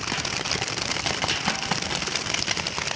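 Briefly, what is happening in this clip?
Many paintball markers firing at once in rapid, overlapping shots, a dense steady crackle.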